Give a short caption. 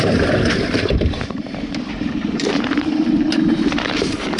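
A boat's outboard motor running steadily, with scattered knocks as things are handled on the deck.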